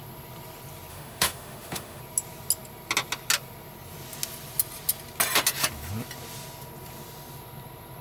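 Sharp clinks and clatters of cookware and utensils, a few scattered over several seconds with a cluster about five and a half seconds in, over a steady low hum.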